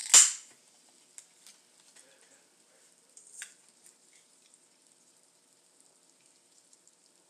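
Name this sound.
utensils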